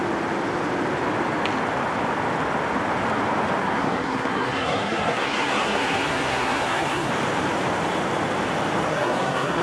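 Steady traffic noise from cars idling at a railroad grade crossing, an even rush with no distinct events.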